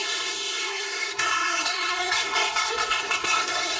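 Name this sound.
vehicle horn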